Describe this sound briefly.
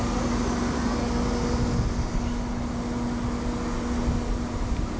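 Diesel machinery of a car ferry running at the quay: a steady low engine hum.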